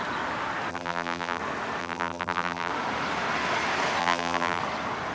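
Steady road-traffic noise, an even rushing hiss that swells a little about four seconds in and then eases.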